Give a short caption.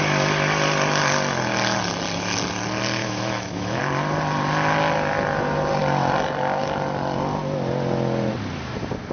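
Mud bog truck's engine revving hard as it plows through a mud pit, its pitch climbing and dropping again and again as the throttle is worked.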